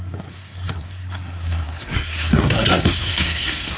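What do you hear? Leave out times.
Plastic wheelie bin being handled and tipped back.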